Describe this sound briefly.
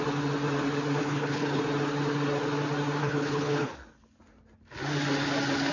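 Countertop blender motor running at a steady pitch, blending a pink fruit smoothie in its jar.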